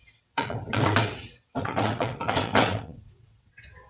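Metal frying pan of shrimp clattering as it is shaken and stirred on the gas stove, in two bursts of rapid knocking and scraping, each about a second long.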